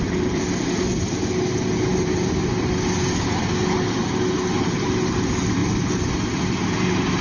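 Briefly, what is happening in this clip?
Kubota DC-93 combine harvester's diesel engine and threshing gear running steadily under load as it cuts rice, a constant even hum that never changes pitch.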